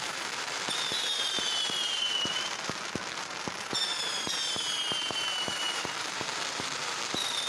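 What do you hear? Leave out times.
Fireworks going off: shot after shot whistles with a pitch that falls, over steady crackling.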